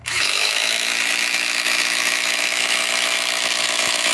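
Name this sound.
impact driver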